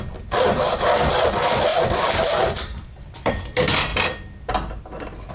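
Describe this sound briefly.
Hand hacksaw cutting through the plastic housing of an LED light bulb in back-and-forth strokes.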